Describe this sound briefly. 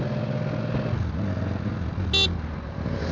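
Sport motorcycle's engine running under way, its pitch rising and falling as the rider accelerates and shifts, over steady wind and road noise. A few short horn beeps sound from traffic.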